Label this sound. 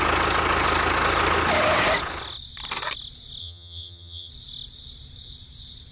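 toy tractor motor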